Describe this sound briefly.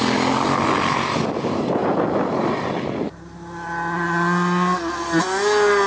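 Racing motorcycle and quad bike engines in a string of separate passes. Each engine climbs in pitch through quick upshifts and drops as it slows for a corner.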